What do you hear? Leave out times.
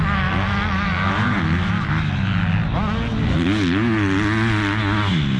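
Motocross bike engines revving up and down repeatedly over a steady engine drone.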